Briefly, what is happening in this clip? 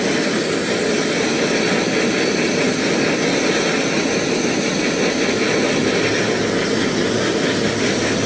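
Handheld butane gas torch burning with a steady hiss, its flame played over a steel motorcycle exhaust pipe to heat-tint it blue.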